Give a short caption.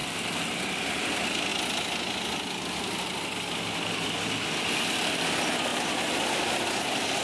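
Main battle tanks driving past in a column, their engines running steadily and heavily.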